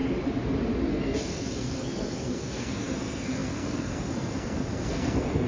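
A New York City Subway 6 train of stainless-steel R62A cars rolling slowly into the station and braking to a stop: a steady low rumble of wheels and motors. About a second in, a high hiss of air starts abruptly and runs for about four seconds.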